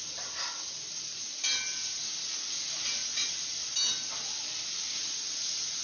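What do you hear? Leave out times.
A flour-and-oil roux, not yet brown, sizzling steadily in a stainless steel pot.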